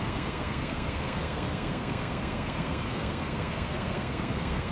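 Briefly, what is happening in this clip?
River in flood rushing, a loud steady rush of water.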